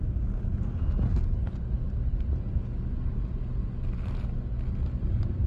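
Steady low rumble of background noise inside a large building, with a few faint clicks and taps scattered through it.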